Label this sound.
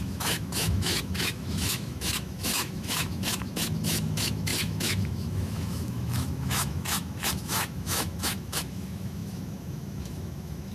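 scrub brush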